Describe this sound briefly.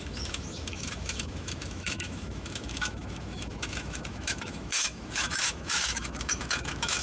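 Thin stainless steel panels of a folding camp stove clinking and clicking together as the stove is unpacked and assembled on a camp table. The clicks come irregularly and in clusters, a few with a short metallic ring.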